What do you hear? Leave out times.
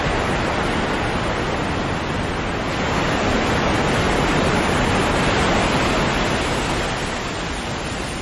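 Surf of a calm sea: waves washing in and drawing back.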